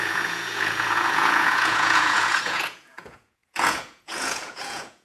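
Cordless drill boring through an aluminium boat rib: the motor runs steadily with the bit cutting metal for about three and a half seconds, then stops, and a few short bursts follow.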